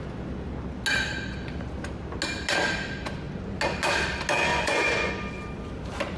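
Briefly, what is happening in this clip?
Sharp metal-on-metal clanks against steel pipe clamped in a pipe vise, as pipe wrenches strike and grip it.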